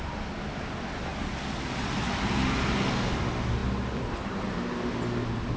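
A motor vehicle passing close by on a city street: a low engine hum with tyre noise that swells to a peak about halfway through and then eases off.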